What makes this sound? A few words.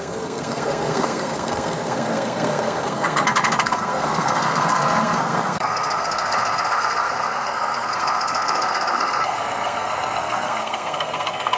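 model train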